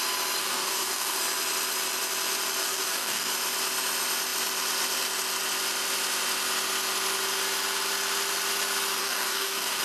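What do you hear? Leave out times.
Wet tile saw's diamond blade cutting through a small silver ore rock: a loud, steady whine with a grinding hiss, its pitch wavering slightly as the rock is fed through.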